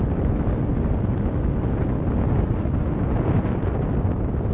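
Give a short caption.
Wind noise on a helmet camera over a 2015 Honda Grom's 125 cc single-cylinder engine with a Pro Circuit aftermarket exhaust, running at a steady road speed.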